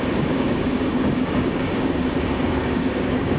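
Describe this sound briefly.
Passenger train of SBB coaches rolling past a platform: steady rumble and wheel-on-rail noise.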